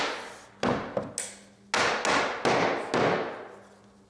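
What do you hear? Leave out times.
Small mallet tapping wooden slats home onto hidden Tenso clip connectors, about a dozen sharp knocks, often in quick pairs, each echoing briefly.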